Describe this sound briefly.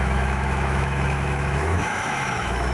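Mitsubishi Fuso 6D22 inline-six truck diesel running on a test stand after repair.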